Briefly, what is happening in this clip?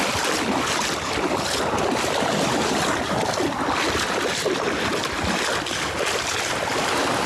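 Small, calm Gulf waves washing onto a sand beach, with light wind on the microphone.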